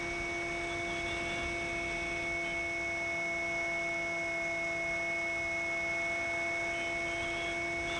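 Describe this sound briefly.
Electric motor and propeller of a Multiplex FunCub RC model plane, recorded by its onboard camera: a steady whine over rushing air noise.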